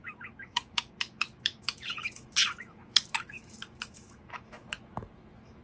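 Budgie chattering in a quick, irregular string of short chirps and clicks that thins out toward the end.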